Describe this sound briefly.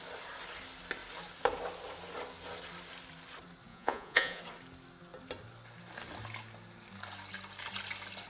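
Veal stew sizzling in a nonstick pan while tomato paste is stirred in with a metal spoon.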